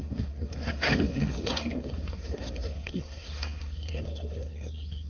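Shallow water sloshing and splashing in irregular bursts, as from hands and legs moving through flooded field water while catching fish by hand.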